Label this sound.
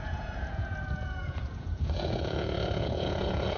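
horse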